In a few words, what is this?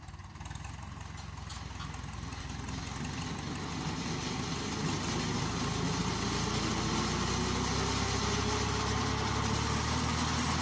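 tractor engine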